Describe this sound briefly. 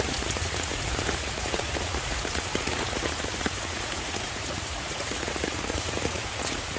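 Steady rain, with muddy runoff rushing down a rock-lined drainage ditch.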